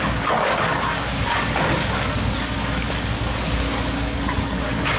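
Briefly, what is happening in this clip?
Samsung crawler excavator's diesel engine running steadily while it demolishes a building, with intermittent crashes, clanks and scraping of metal and debris.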